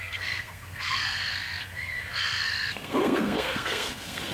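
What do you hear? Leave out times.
A flock of geese honking over and over, many short calls overlapping.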